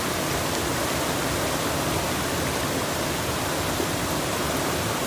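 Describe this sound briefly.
Water pouring over a small two-tiered waterfall into a river pool, a steady even rush of falling water.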